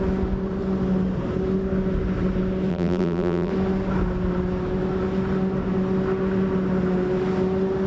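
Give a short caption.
Claas Jaguar 980 forage harvester chopping corn under load, with the Fendt tractor pulling the forage box running alongside: a loud, steady machine drone with a held whine on top.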